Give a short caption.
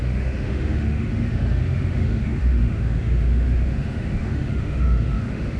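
Volvo D8K diesel engine and running gear of a Volvo B8RLEA articulated bus, heard from the rear of the passenger cabin as the bus drives: a steady, low-pitched rumble.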